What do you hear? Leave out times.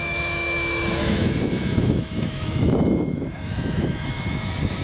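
Align T-Rex 600E electric RC helicopter in flight, its motor and rotors making a steady whine.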